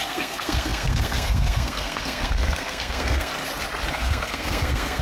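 Water trickling and splashing steadily from a garden pond's filter outflow. Irregular low rumbles come and go over it several times.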